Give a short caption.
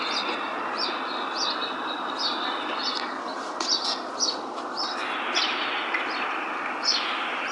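Steady city background hum of traffic, with small birds chirping in short repeated calls throughout.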